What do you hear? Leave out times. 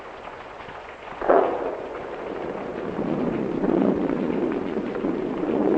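Rain on the film's soundtrack: a crackling hiss of falling rain that starts faintly.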